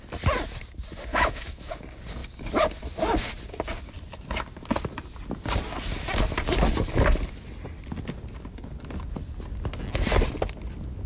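Irregular rustling and clicking handling noises, with the loudest knock about seven seconds in.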